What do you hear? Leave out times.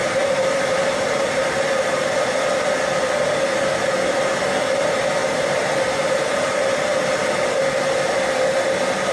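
Forge burner running steadily, a constant rushing noise with an even hum through it, while a titanium piece heats toward a glow.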